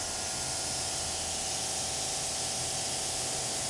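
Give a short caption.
Pressure washer spraying a fan of water onto a car's door panel during the final rinse: a steady hiss of spray over the steady hum of the washer's pump.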